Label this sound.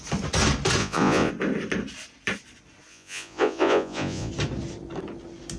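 shelf rack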